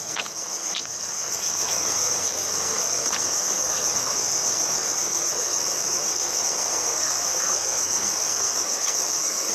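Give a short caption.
Steady, high-pitched chorus of insects.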